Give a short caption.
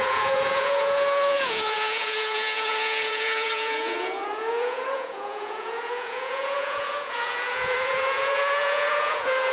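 Honda CBX 1050's inline-six engine at high revs with a shrill, many-toned note.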